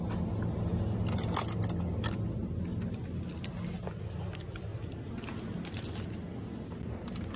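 Plastic food packaging being handled, with sharp crinkles and clicks, loudest about one and a half seconds in, over a steady low rumble.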